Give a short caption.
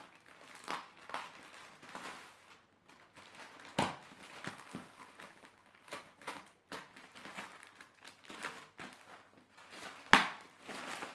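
Plastic mailer bag being cut and torn open by hand: crinkling and rustling plastic broken by several sharp snaps.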